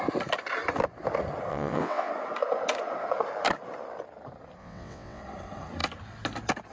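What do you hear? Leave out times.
Skateboard wheels rolling on concrete, broken by many sharp clacks of the board's tail popping and the board slapping down on the ground.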